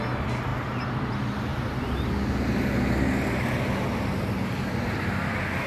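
Motor vehicle running on a road: a steady low engine hum under road and wind noise, swelling slightly around the middle.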